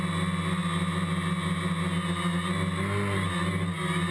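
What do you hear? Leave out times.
Quadcopter's electric motors and propellers in flight, a loud, steady multi-tone whine as picked up by the GoPro mounted on the craft itself.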